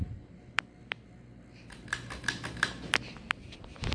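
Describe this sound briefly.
Harbor Breeze Woodbridge 52-inch ceiling fan humming low.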